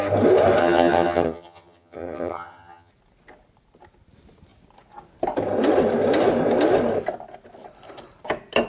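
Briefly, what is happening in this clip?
Electric domestic sewing machine stitching through the hook side of hook-and-loop tape on a nylon pouch.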